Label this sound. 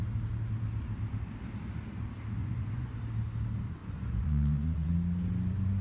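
small motor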